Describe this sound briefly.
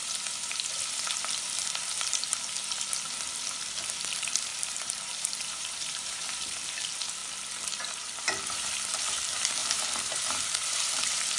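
Sliced onions sizzling in oil in a ceramic-lined pot, a steady frying hiss.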